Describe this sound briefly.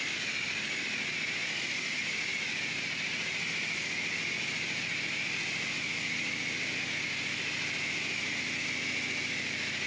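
High-pressure water spray from a car wash bay wand running without a break: a loud, even hiss with a faint low pump hum beneath it.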